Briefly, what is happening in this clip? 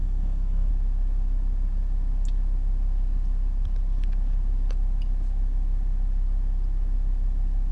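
Jaguar F-Pace 30d's 3.0-litre V6 diesel running steadily, a low hum heard inside the cabin.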